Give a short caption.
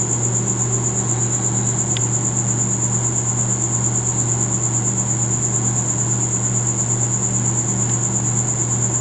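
A steady high-pitched trill runs unbroken over a low steady hum, with a few faint ticks.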